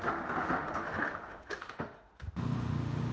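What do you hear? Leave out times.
A refrigerator's door dispenser clattering in irregular bursts as a dog paws at its lever.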